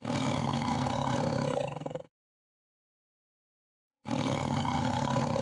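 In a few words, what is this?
tiger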